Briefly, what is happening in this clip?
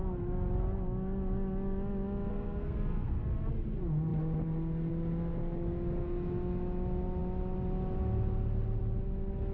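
2008 Honda Fit Sport's muffler-deleted 1.5-litre four-cylinder engine, heard from inside the cabin at full throttle on track, its pitch climbing steadily through the gears over loud road and tyre noise.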